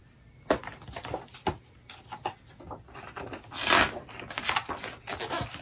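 Pages of a picture book being turned by hand: a couple of light taps as the book is handled, then paper rustling, with the loudest swish of a turning page about three and a half seconds in.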